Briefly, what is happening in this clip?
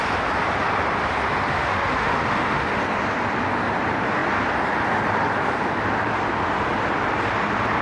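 Steady wash of dense freeway traffic, mostly tyre noise on wet pavement.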